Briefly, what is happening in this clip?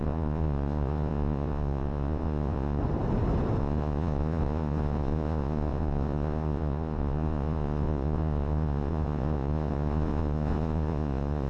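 Airflow buffeting the microphone of a camera mounted on a hang glider's wing in flight: a loud, deep, steady rush of wind.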